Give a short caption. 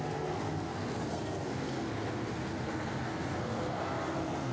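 Several dirt-track Street Stock race cars running at race pace, loud and continuous. The engine notes keep rising and falling in pitch as the cars accelerate and lift around the track.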